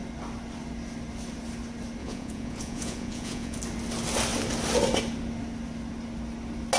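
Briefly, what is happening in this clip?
An aluminium plate lid is lifted off a metal cooking pot.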